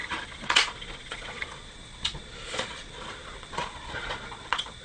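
Plastic DVD cases being handled: a few scattered, irregular light clicks and taps over several seconds.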